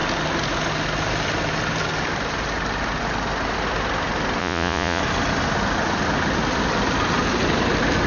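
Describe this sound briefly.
Road vehicle passing.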